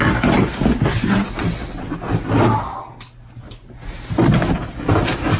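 Cardboard shipping box being opened: the packing tape is cut, and the cardboard flaps and crumpled packing paper inside are handled, giving short scrapes and rustles. A sharp knock comes a little past halfway, after a brief quiet gap.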